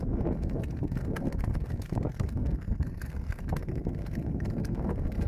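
Ice skates gliding over frozen lake ice, the blades giving irregular clicks, under heavy wind rumble on the microphone.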